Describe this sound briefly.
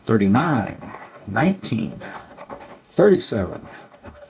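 A large coin scraping the latex coating off a scratch-off lottery ticket in short strokes. A man's voice comes in and out over it and is louder than the scraping.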